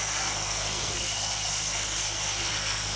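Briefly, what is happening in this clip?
Sandblaster nozzle hissing steadily as abrasive strips paint from a car's sheet-metal body, over a steady low engine drone.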